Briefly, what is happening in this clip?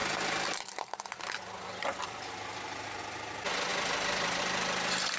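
Car engine running and tyres rolling slowly over concrete as the car drives over plastic toy vehicles. Clusters of sharp cracking and snapping of plastic break out several times as the toys are crushed.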